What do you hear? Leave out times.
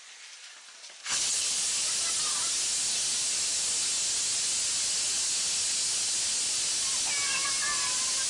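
Loud, steady sizzling from a pot on an open wood fire as food or liquid hits hot oil.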